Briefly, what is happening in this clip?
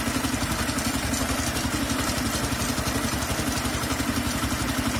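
The single-cylinder diesel engine of a Kentavr MB 1010DE-6 heavy walk-behind tractor running steadily as the tractor drives along, with a rapid, even clatter.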